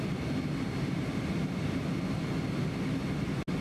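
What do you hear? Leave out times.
Steady low rumble inside the cabin of a Boeing 777-300ER taxiing, its GE90 engines at taxi power.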